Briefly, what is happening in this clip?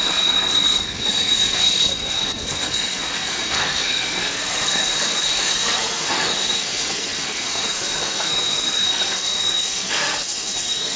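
Narrow-gauge steam train rolling past on a curve.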